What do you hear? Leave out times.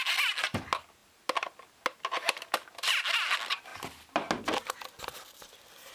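Hand screwdriver turning screws into a Sunbeam hand mixer's plastic casing: short rasping bursts with scattered clicks and knocks as the casing is handled.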